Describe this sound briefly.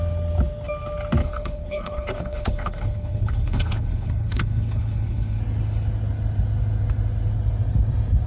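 Steady low hum of a 2015 Mercedes-Benz S550's 4.7-litre twin-turbo V8 idling in Park, heard from inside the cabin, with scattered light clicks and knocks.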